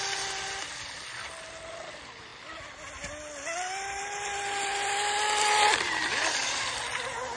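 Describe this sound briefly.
Radio-controlled electric hydroplane running across the water: a steady high motor whine whose pitch dips and climbs again several times as the throttle is eased and reopened.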